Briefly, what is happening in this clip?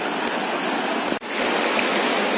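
A swollen, muddy river in flood rushing past as a steady, even noise.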